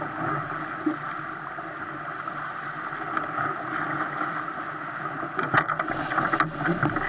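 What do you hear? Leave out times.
Water rushing and splashing along the hull of a 470 sailing dinghy moving fast, a steady hiss of spray and bow wave.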